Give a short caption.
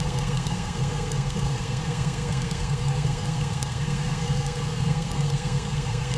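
Brooks River rushing through the rapids below Brooks Falls: a steady, deep rushing sound with no break.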